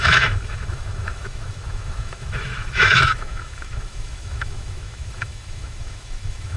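Wind buffeting the camera microphone: a steady low rumble, with two louder rushes of noise, one just after the start and one about three seconds in, and a few faint clicks.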